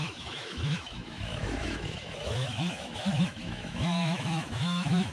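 Gas chainsaw idling with an uneven, wavering engine note, briefly revved a little past the middle.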